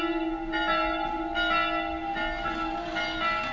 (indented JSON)
{
  "title": "enscherange, train track and church bells",
  "date": "2011-08-03 16:13:00",
  "description": "At the train track as the gates close with a warning signal. A train passing by and the 12 o clock bells of the Saint Laurent church start.\nAlso present here in the background the sound of playing kids at the nearby camping areal.\nEnscherange, Zugschiene und Kirchenglocke\nBei den Schienen, als die Schranke mit einem Warnsignal schließt. Ein Zug fährt hindurch und die 12-Uhr-Glocke von der St. Laurentius-Kirche beginnt zu läuten.\nEbenfalls hier im Hintergrund das Geräusch von spielenden Kindern auf dem nahe gelegenen Campingareal.\nEnscherange, voir ferrée et cloches de l'église\nAu passage à niveau quand les barrières se ferment et que le signal retentit. Un train passe et le carillon de l’église Saint-Laurent commence à sonner 12h00.\nIci aussi dans le fond, le bruit d’enfants qui jouent sur le terrain de camping proche.\nProject - Klangraum Our - topographic field recordings, sound objects and social ambiences",
  "latitude": "50.00",
  "longitude": "5.99",
  "altitude": "305",
  "timezone": "Europe/Luxembourg"
}